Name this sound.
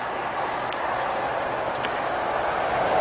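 insects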